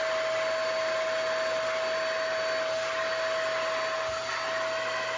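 EyeVac PRO touchless stationary vacuum running at full speed, a steady high whine over a loud rush of air, sucking swept dirt into its floor-level intake.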